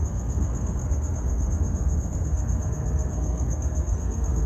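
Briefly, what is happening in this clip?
Cricket chirping outdoors at night.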